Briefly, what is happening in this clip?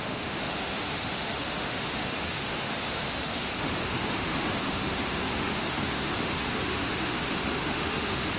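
Water pouring over a dam spillway and churning down onto the rocks below: a steady rushing.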